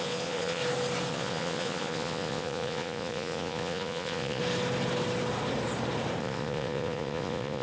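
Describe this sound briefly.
GO Transit bilevel passenger coaches rolling past on the rails, their wheels clattering in a repeating rhythm.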